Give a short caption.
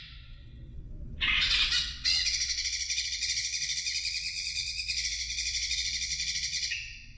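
Green leafbird (cucak ijo) singing: a few short chirping phrases.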